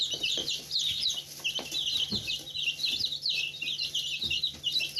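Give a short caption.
A flock of young chicks, a few weeks old and half-feathered, peeping nonstop: many short, high chirps overlapping one another.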